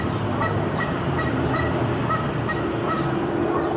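Birds calling: a quick run of short, repeated calls, several a second, over a faint steady hum.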